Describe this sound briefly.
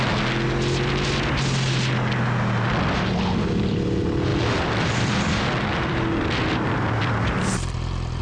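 Yamaha YZF-R1 sportbike engine running under way, its note stepping up and down several times with throttle and gear changes. Heavy wind rushes over the microphone while riding.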